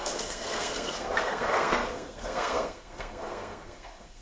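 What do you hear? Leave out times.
Plastic toy convertible's wheels rolling across a hard tabletop as the car is pushed back and forth by hand, a rolling rumble that swells and fades with each push.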